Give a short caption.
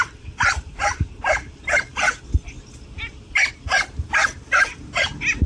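A young podenco hound giving tongue on a rabbit's scent trail.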